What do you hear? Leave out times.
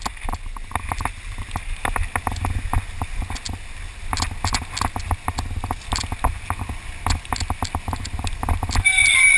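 Mountain bike descending a rough, rutted dirt trail at speed: rapid rattling and knocking of the bike over the bumps, with heavy wind rumble on the microphone.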